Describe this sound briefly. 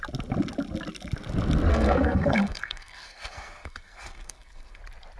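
Seawater sloshing and splashing against a camera floating half-submerged at the surface.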